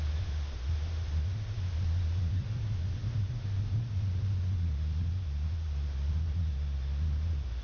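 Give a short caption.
Wind buffeting the camera microphone: a loud, steady low rumble with no other clear sound above it.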